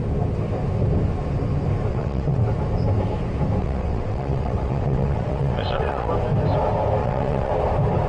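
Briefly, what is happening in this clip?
Running noise of a 285 series sleeper train heard inside a sleeper compartment: a steady low rumble from the moving train.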